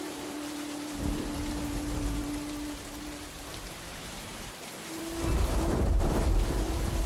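Heavy monsoon rain pattering steadily on water and leaves. Thunder rumbles about a second in, then a louder, longer roll of thunder starts about five seconds in.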